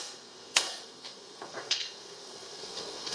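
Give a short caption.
Hammer blows on a bearing driver, driving a new wheel bearing into a rear axle tube.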